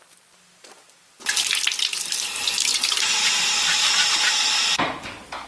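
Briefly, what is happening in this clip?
Water from a garden hose pouring into a utility sink and over hands rinsing something under the stream.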